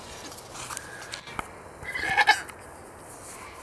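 A three-day-old goat kid bleats once, a short high call about two seconds in.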